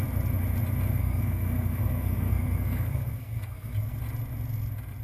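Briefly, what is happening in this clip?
A 4x4's engine runs steadily as it drives along a muddy track.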